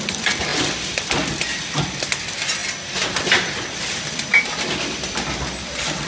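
Plastic cup counting and flow-wrapping machine running: irregular clicks and clacks over a low steady hum, with one sharper click about four and a half seconds in.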